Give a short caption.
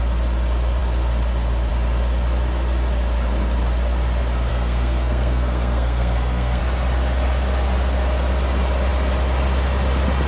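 Diesel engine of a Hoa Mai truck loaded with acacia logs, running low and steady as it crawls down a steep dirt hillside track, getting louder as it comes closer.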